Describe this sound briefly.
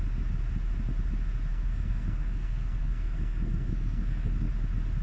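Toyota Tarago van's air-conditioning blower pushing air out of a dashboard vent, a steady rush with a low rumble underneath, as the freshly recharged system runs.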